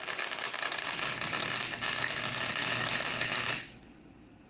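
Electric arc welder's arc crackling steadily while a weld is laid on steel, starting just after the start and cutting off sharply about four seconds later as the arc is broken.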